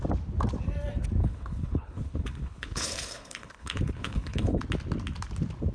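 Tennis balls knocking on rackets and the hard court at an irregular pace, with footsteps and faint voices. A brief hiss comes about three seconds in.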